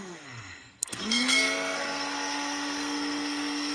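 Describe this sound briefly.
Silvercrest SC-1589 commercial blender running with an empty jug, its motor giving a steady whine.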